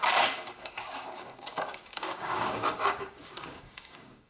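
Handling noise from the opened ALLPOWERS S200 power bank: its plastic housing and cover rubbing, sliding and knocking on a wooden tabletop as it is picked up, with the loudest rub about a third of a second in.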